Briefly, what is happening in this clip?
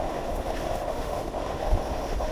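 Steady rattling buzz from a bicycle being ridden along a paved path, unbroken as it rolls on, with low wind rumble on the microphone.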